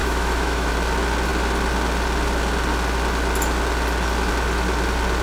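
A steady low hum with a faint even hiss underneath, unchanging throughout: background room or equipment noise.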